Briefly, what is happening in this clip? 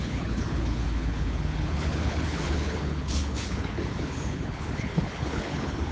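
BNSF double-stack intermodal freight train rolling past close by: a steady low rumble of the well cars, with clicks from the wheels passing over the rail joints.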